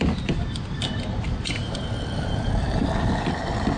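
Gas-pump nozzle clicking as its handle is worked, then gasoline starting to flow through the nozzle into the car's filler neck with a steady hiss.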